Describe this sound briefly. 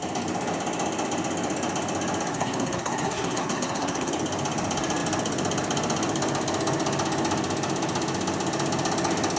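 Split air conditioner's outdoor unit running steadily: the condenser fan spinning and the 1.5-ton rotary compressor working, a constant mechanical running noise.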